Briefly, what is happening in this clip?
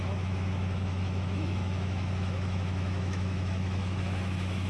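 Steady, loud drone of the engine of the boat the camera rides on, under way, with water rushing along the hull.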